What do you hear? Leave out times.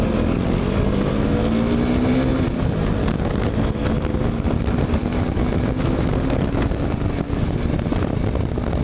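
Motorcycle riding on the road, its engine note heard under heavy wind rush on the camera microphone.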